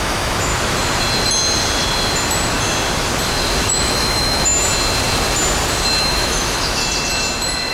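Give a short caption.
Metal-tube wind chime ringing over a steady hiss.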